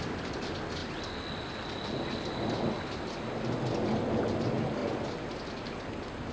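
Steady rain with a low rumble of thunder that swells about three and a half to four and a half seconds in.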